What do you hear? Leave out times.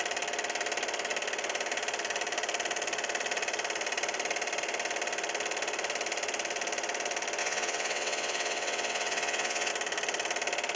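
Steady whirr and clatter of a film projector running, the motor and film transport making an even mechanical drone with a constant hum and hiss.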